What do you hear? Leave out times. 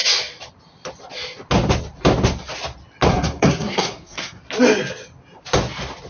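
Strikes landing on a freestanding punching bag in quick combinations: clusters of sharp impacts with short pauses between them.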